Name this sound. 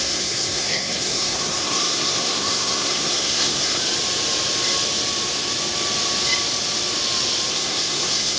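CNC tool dressing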